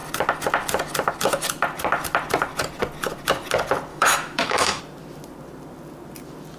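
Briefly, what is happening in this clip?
Chef's knife mincing garlic and red chilies on a wooden cutting board: a few separate knocks.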